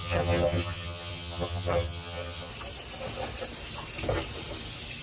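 Kitchen tap running steadily, with a few light knocks, the loudest just after the start.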